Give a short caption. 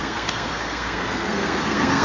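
City street traffic with cars driving through an intersection, mixed with low wind and road rumble.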